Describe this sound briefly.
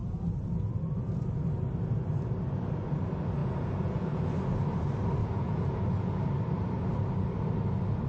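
Tesla Model 3 Highland Long Range RWD accelerating hard from a standstill.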